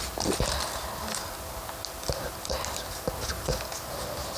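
Origami paper crinkling and crackling as hands fold and press down its creases, a handful of faint, short crackles spread through the few seconds.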